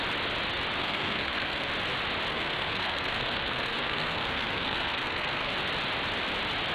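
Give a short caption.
Steady, loud wind rush on the microphone of a camera mounted on a motorcycle at motorway speed, with no engine note standing out.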